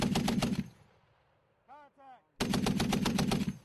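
M2 .50-calibre heavy machine gun on a tripod firing two short bursts of rapid, evenly spaced shots, each about a second long and about a second and a half apart, the first already under way at the start, each trailing off in an echo.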